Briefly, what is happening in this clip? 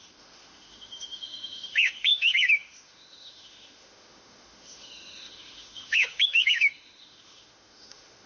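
Red-whiskered bulbul singing in bursts.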